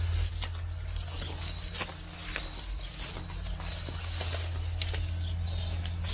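Footsteps on trackside ballast and through long grass, with rustling, roughly one step every second, over a steady low hum.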